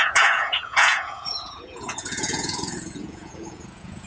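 Two short, loud sharp sounds about a second apart near the start. Then a small motorcycle engine runs past at low speed and fades.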